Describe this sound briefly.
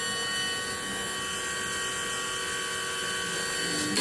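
Small electric motors of an automated model excavator whining as it slews and works its bucket. They start and stop in several stages with a click at each switch.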